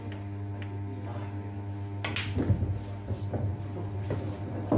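Pool cue striking the cue ball about two seconds in, followed by billiard balls clacking together and knocking on the cushions. The loudest ball knock comes about four and a half seconds in. A steady low hum runs underneath.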